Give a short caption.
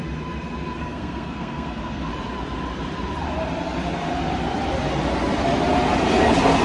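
MARTA rapid-transit train approaching along the platform and growing steadily louder.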